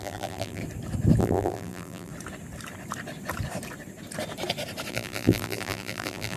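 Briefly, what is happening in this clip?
An Indonesian village dog panting.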